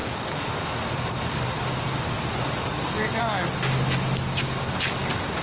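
Distant voices of players on an outdoor basketball court over a steady hiss and low hum of the recording. A short call comes about halfway through, followed by a few sharp clicks.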